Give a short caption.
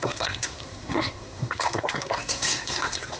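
Water splashing and dripping in a pet bowl as a dog dunks its muzzle and bites at a toy on the bottom.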